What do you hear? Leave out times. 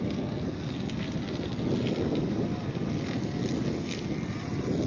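Motorbike riding along a rough dirt track: a steady engine drone mixed with wind rumble on the phone's microphone.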